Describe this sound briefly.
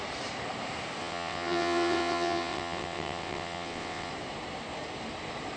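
Pragati Express passenger train running past with a steady running noise.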